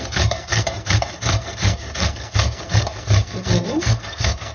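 Onion being grated by hand on a metal box grater: steady rhythmic rasping strokes, about three a second.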